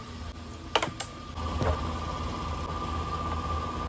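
A machine runs steadily, a low hum with a high whine, growing louder about one and a half seconds in. Two sharp clicks come just before that.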